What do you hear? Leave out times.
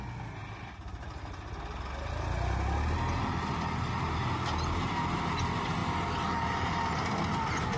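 John Deere tractor's diesel engine running steadily under load as it drags a disc harrow through the soil, with a few sharp knocks.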